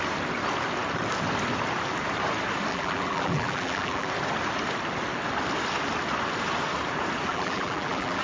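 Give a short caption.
Steady rush of a shallow river running over stones and gravel.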